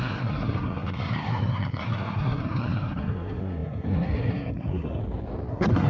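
Wind blowing, its whistle rising and falling over a low rumble, with a louder burst near the end.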